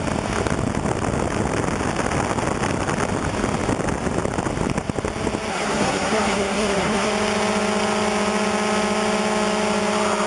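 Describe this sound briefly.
DJI Phantom quadcopter's motors and propellers heard from its onboard camera: a loud, even rushing noise of propeller wash as it lifts off and climbs.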